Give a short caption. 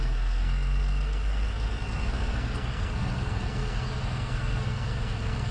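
Tata tipper truck's diesel engine running as the truck reverses, heard from inside the cab, its note changing as the driver works the throttle.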